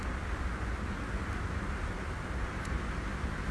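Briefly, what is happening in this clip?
Steady low rumble and hiss of room tone, with no distinct event standing out.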